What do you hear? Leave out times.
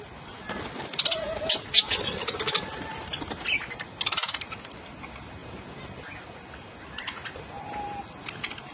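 Budgerigars chirping and twittering in many short, overlapping calls.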